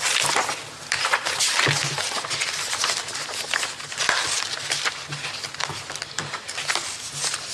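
Papers rustling and pages being turned close to desk microphones, with scattered small clicks and knocks at irregular moments.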